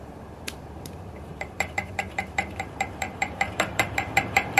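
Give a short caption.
A spoon knocking against the side of a ceramic bowl while stirring thick homemade slime.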